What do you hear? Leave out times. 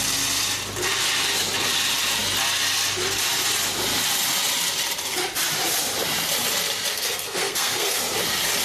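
A 10-head multihead weigher running with fried dough twists: the twists rattle through the vibrating feed pans and hoppers while the hopper gates clack open and shut at irregular moments.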